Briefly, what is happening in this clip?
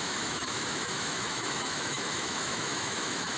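Rushing river water: a steady, loud rush from rapids and water spilling over a low dam.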